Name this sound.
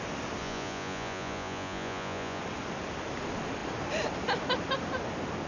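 ocean surf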